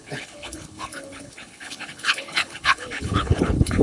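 Two Patterdale-type fell terriers play-fighting: panting at first, then loud low play-growling about three seconds in as they rear up and wrestle.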